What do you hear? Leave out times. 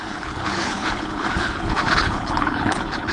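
Mountain bike ridden over leaf-covered dirt singletrack: steady wind rushing on the microphone, with tyres rolling over dry leaves and the bike knocking and rattling over bumps.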